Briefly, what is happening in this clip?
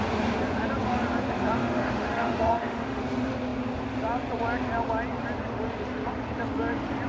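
Street stock race cars' engines running in a pack around a dirt speedway: a steady engine drone that swells and eases slightly as the cars come past.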